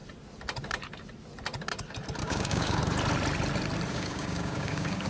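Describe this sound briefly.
A few light clicks.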